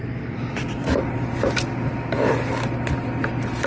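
Kitchen knife slicing a cucumber lengthwise on a cutting board, with three sharp knocks of the blade hitting the board: about a second in, half a second later, and near the end.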